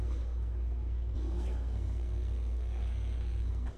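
De'Longhi combination coffee and espresso machine running with a steady low hum. The hum stops suddenly near the end.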